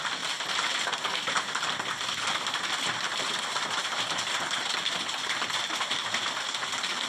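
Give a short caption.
Heavy hailstorm downpour: a dense, steady hiss of rain and hail falling on open ground.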